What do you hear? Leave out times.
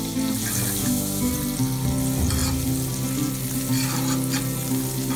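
Butter melting and sizzling in a hot nonstick frying pan, a steady hiss, with a few sharp clicks of a fork against the pan as the butter is pushed around.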